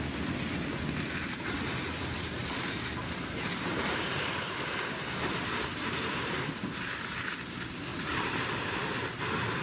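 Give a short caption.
A large farm building on fire, burning and crackling as a steady noisy hiss.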